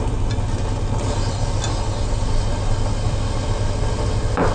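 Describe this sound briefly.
Vegetable mass for squash caviar simmering in an enamel pot, a steady soft bubbling hiss.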